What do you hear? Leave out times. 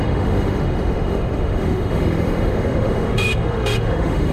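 Honda Ruckus moped engine running at speed under heavy wind rush on the handlebar camera, with a small dirt bike's engine running ahead.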